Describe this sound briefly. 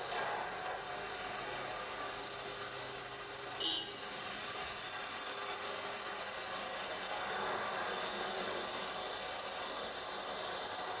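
Steady hiss, loudest in the upper range.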